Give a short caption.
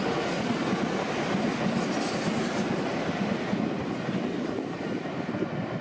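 Japanese level-crossing alarm ringing its steady two-tone 'kan-kan' while a Meitetsu electric train approaches.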